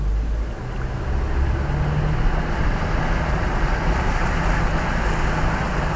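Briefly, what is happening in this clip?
Four-wheel drive's engine running low and steady as the vehicle wades through deep muddy water.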